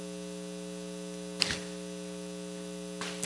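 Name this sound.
electrical hum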